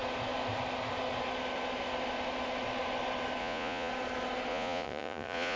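Solder fume extractor fan running steadily, a noisy whoosh with a faint hum. A couple of light clicks and some handling rustle come near the end.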